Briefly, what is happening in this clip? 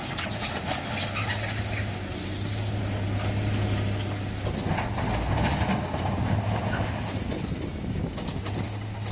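Heavy diesel construction machines, a wheel loader and an excavator, running steadily, with scattered clatter and scraping of rubble and metal.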